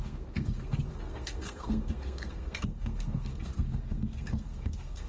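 Close-miked eating sounds: wet chewing and lip-smacking, with the squish of rice being mixed into rajma (kidney bean curry) by hand, in many short irregular clicks.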